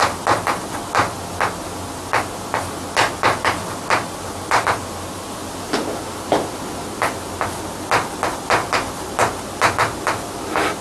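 Chalk writing on a chalkboard: an irregular string of faint, sharp taps, a few each second, as the chalk strikes the board with each stroke.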